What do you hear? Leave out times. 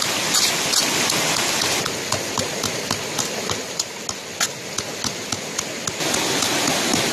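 A pestle pounding chillies and garlic in a coconut-shell bowl.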